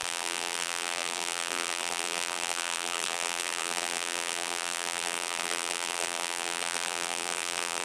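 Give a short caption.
Chicken and vegetables sizzling steadily in a frying pan as teriyaki sauce is drizzled over them.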